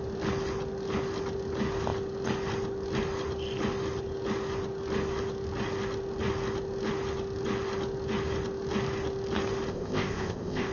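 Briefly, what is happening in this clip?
Retrol model beam steam engine running steadily: the rhythmic chuff and clatter of its cylinder, valve gear and beam linkage in a quick, even beat, with a steady hum underneath.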